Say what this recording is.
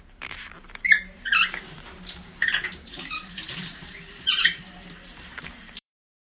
Sound 12 - squeaky shower tab handle
squeaky shower tab handle
tab, shower, water, bathroom